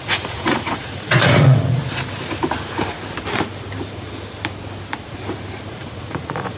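Hand-tool handling noise: light scattered clicks and one louder clunk about one and a half seconds in, from tools and the borescope probe being worked in the engine bay.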